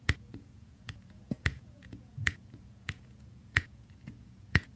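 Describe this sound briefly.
Diamond painting pen tapping round resin drills onto the sticky canvas.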